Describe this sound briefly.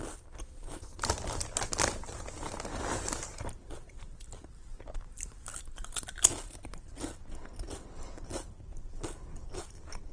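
Close-miked crunching and chewing of potato chips: irregular sharp crunches as chips are bitten and chewed.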